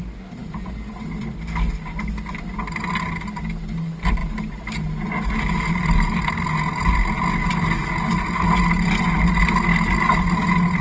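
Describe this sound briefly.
Sailing yacht underway: steady rumble of water and wind against the hull and camera.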